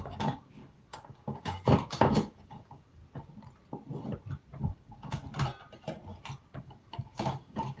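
Irregular light clicks and clinks of ceiling fan hardware and wires being handled as the fan's hanger ball is seated in its mounting bracket and the wires are pushed aside.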